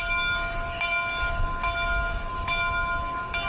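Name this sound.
locomotive bell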